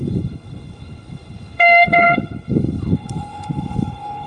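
Train horn: two short loud toots about two seconds in, followed by a longer single note that slides down at its start and then holds steady. An uneven low rumble runs underneath.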